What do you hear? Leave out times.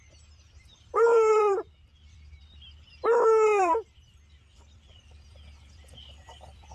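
A beagle-basset hound mix baying on a cottontail rabbit's scent trail.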